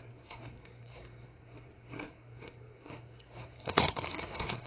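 Mouth chewing crunchy Wise Nacho Twisters snack twists, with irregular crunches and a louder, denser run of crunching about four seconds in.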